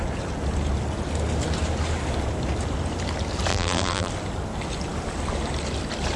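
Steady wind rumble on the microphone, with no distinct events.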